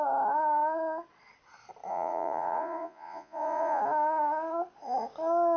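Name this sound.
baby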